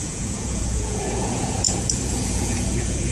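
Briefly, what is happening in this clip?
Geiger-counter dosimeter clicking at irregular, random intervals, each click short and sharp, as it registers radiation counts.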